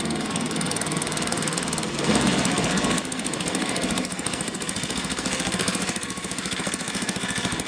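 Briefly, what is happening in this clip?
Older Exmark riding mower's engine idling nicely with a rapid, even pulse.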